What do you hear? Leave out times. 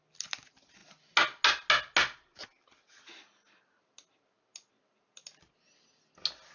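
Panini Chronicles Soccer card packs being opened and handled: a brief tearing of a pack wrapper and scattered light clicks and taps of the cards.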